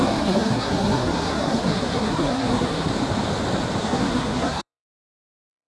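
Water gushing from an aqueduct outlet and splashing into the pool below, a steady rush that cuts off abruptly about five seconds in.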